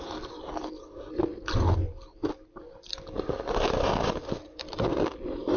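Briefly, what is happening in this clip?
Frost-covered ice blocks being bitten and chewed close to the microphone: a dense run of crisp, irregular crunches, with a few heavier bites standing out.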